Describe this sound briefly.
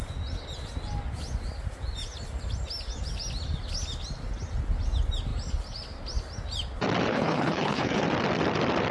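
Small birds chirping over a low, uneven wind rumble on the microphone.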